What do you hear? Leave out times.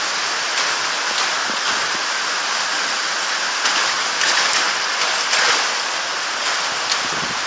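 Shallow river flowing steadily over a stony bed.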